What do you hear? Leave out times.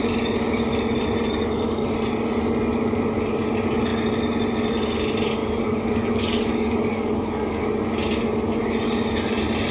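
Interior of a NefAZ 5299 city bus under way: the engine and drivetrain hum steadily over road noise, at an even cruising speed. A few short knocks and rattles from the bus body come through.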